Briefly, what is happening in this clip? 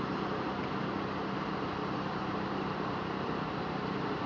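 An engine running steadily at constant speed, a continuous drone with a fixed low hum and no change in pitch, at a concrete pour.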